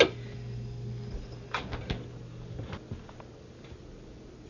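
A clatter of bottles as a ketchup bottle is pulled from a refrigerator door shelf, followed by a few light clicks and knocks.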